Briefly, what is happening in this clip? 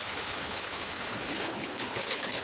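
Hornby Jouef HO-scale model 141 TA steam tank locomotive running along the layout's track.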